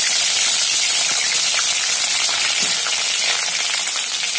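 Hot groundnut oil sizzling steadily in a pan, with many small crackles and pops, heated and ready for frying.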